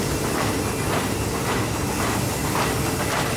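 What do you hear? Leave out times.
Paper-handling machines in a print shop running: a steady hiss and clatter with a regular ticking as sheets are fed through.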